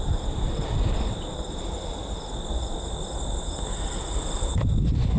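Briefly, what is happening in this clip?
Crickets trilling steadily, a constant high-pitched ring.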